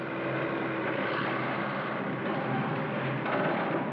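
Steady engine noise of heavy machinery running on a construction site.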